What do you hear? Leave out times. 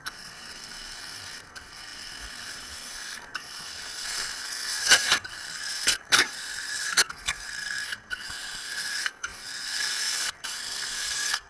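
Peregrine falcon chick giving shrill begging calls while an adult tears up prey to feed it, over a steady hiss.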